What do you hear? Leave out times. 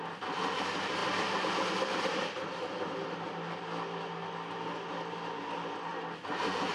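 Metal planer running, its table stroking back and forth while the tool planes the crosshead ways in a cast-iron stoker engine casting. A steady machine drone carries through.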